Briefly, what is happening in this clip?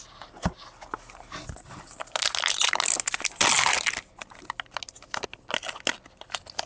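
A foil trading-card pack being torn open, its wrapper crinkling and crackling as the hands work it.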